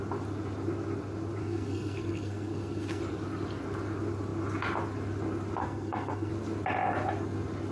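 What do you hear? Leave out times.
Metal spoon stirring flour batter in a glass dish, clinking and scraping against the glass in irregular taps.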